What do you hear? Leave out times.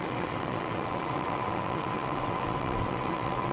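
Class 14 diesel-hydraulic locomotive's Paxman Ventura engine ticking over.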